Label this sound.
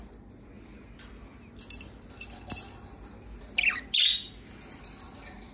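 budgie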